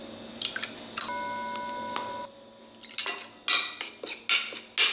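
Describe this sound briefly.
Small metal spoons clicking against each other and the glass bowl as seasonings are measured out.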